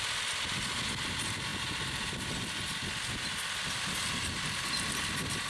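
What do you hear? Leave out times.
John Deere 6155R tractor's six-cylinder diesel engine running steadily under the load of pulling a four-furrow reversible mouldboard plough and furrow press through pasture. It passes close.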